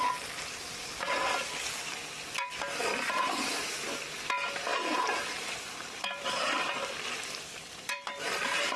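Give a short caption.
A metal ladle stirring cauliflower and tomato curry in a large metal pot, scraping and ringing against the metal while the curry sizzles.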